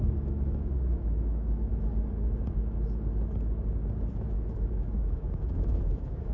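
Car road noise heard inside the cabin while driving: a steady low rumble of tyres and engine.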